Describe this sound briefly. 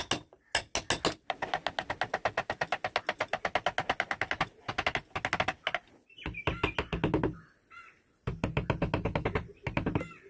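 Hand wood-carving chisel and gouge cutting into a wooden relief panel.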